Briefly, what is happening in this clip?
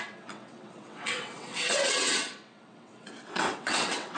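Frying pans banged and knocked together on a tile floor by a toddler.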